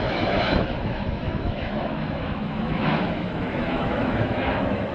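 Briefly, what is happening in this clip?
Small business jet's two rear-mounted turbofans at takeoff power during the takeoff run and climb-out: a thin high whine climbs slowly in pitch.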